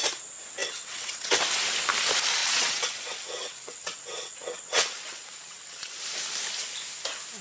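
Egrek (a sickle blade on a long pole) hacking and scraping at an oil palm's frond base: repeated sharp cutting knocks mixed with rustling and scraping of palm fronds. The loudest knock comes about five seconds in.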